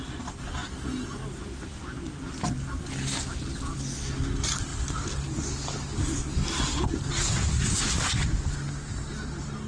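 Scattered knocks and scraping from a wooden plank being worked into place on top of a tire wall, with a louder run of scraping and rustling about seven and a half seconds in, over a low steady hum.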